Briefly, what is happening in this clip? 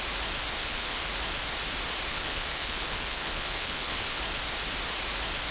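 Loud, steady stereo white noise: a constant, even hiss that never changes.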